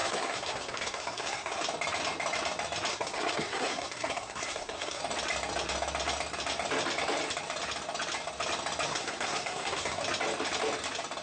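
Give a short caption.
Homemade automatic revolver-cylinder cigarette-making machine running, filling filter cigarettes with moist kretek tobacco: a fast steady mechanical clicking over a steady hum.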